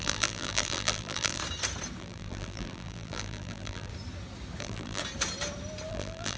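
Open wooden passenger car of a narrow-gauge logging railroad train rolling along the track, with a steady low rumble from the wheels and frequent irregular knocks and rattles from the car and rails.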